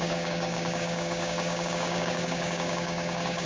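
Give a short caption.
Snowmobile engine running at a steady held speed.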